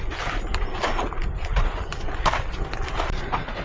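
Footsteps of hikers walking on a sandy, gravelly dirt trail, about two to three steps a second, over a low steady rumble.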